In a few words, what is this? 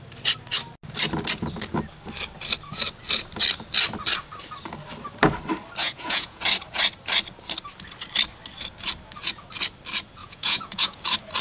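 knife scraping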